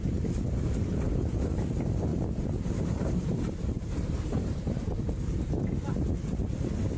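Steady wind rumbling on the microphone aboard a small fishing boat at sea, with the boat's own low running noise and water underneath.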